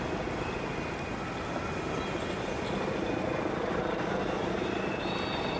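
Rosenbauer WaWe 10000 water cannon trucks' diesel engines running with a steady rumble that grows a little louder about halfway through.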